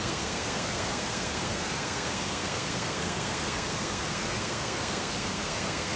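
Steady rushing of a waterfall, an even hiss of falling water that does not change.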